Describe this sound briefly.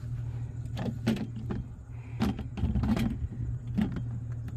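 A steady low engine-like hum.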